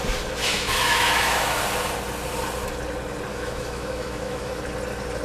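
Kitchen tap water running into a measuring cup for about two seconds, the hiss rising in pitch as the cup fills, over a steady low hum.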